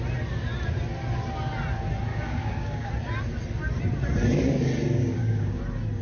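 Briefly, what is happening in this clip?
Car engine running as a parade car passes slowly, with crowd voices in the background.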